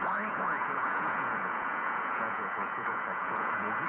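Long-distance AM medium-wave reception of NHK-2 Sapporo on 747 kHz through a Degen 1103 portable receiver's whip antenna: weak, fading speech buried in steady hiss and static crackles, with a steady high whistle running under it. The narrow, muffled audio is typical of a faint AM signal from thousands of kilometres away.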